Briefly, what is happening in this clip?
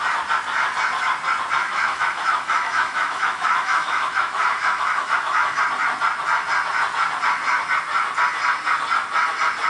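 Roco HO-scale model steam locomotive's DCC sound decoder playing steady, rhythmic steam chuffing with hiss through the model's small speaker.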